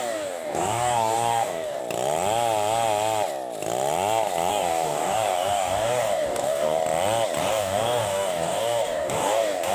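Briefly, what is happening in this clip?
STIHL two-stroke chainsaw ripping lengthwise through a coconut palm trunk, its engine pitch wavering up and down under load as the bar works along the cut.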